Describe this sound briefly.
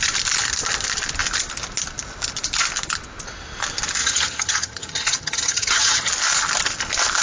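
Wrapper of a hockey card pack crinkling and tearing as it is opened by hand.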